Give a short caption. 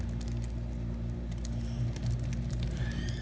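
Budgerigars pecking and cracking seed from a palm: a scatter of small sharp clicks over a steady low hum.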